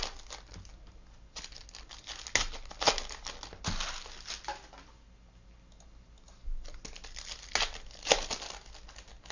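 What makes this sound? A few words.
foil card pack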